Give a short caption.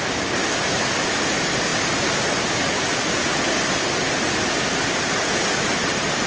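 River rapids: fast whitewater rushing over and around boulders in a steady, unbroken wash of water.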